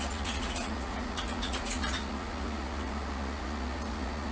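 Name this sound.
keyboard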